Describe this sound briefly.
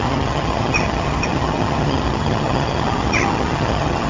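Steady outdoor background noise at a railway station.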